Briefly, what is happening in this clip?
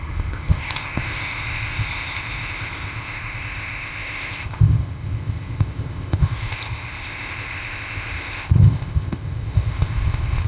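Wind buffeting a paraglider pilot's harness-mounted camera microphone in flight: a steady low rumble with airy hiss. A few short knocks stand out.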